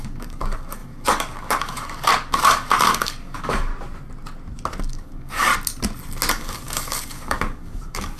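Hands handling trading-card packaging: irregular crinkling and tearing rustles with small clicks, in two clusters, about half a second in and again about five and a half seconds in.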